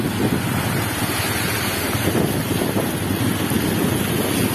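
Wind buffeting the microphone over the wash of floodwater churned up by motorcycles and a truck driving through a flooded street. A steady, fluttering noise with no separate events.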